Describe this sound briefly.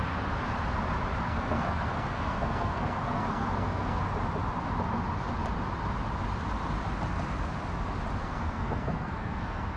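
Steady traffic noise from cars on an elevated highway, a constant wash of road sound without distinct events.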